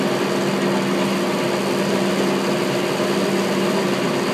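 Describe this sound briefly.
Bandit 1890 drum wood chipper running steadily with nothing being fed: the engine and spinning drum make an even, unchanging drone.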